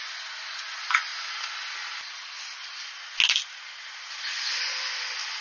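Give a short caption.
Car tyre rolling over and crushing small plastic objects and slime tubs: a string of sharp cracks, snaps and pops, some in quick clusters, over a thin gritty hiss with no low end.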